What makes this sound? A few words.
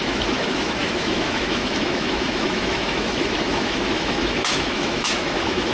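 stream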